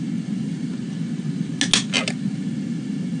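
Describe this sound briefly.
A plastic CD jewel case is handled and opened, giving a series of sharp clicks and snaps, with a disc being pressed in its tray.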